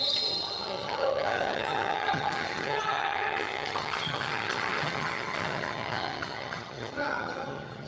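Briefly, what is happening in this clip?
A youth girls' basketball game in a large, echoing gym: a ball bouncing on the court amid unintelligible calling and shouting from players and spectators.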